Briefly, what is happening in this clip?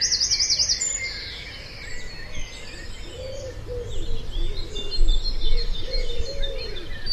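A chorus of birds chirping and singing, many calls overlapping.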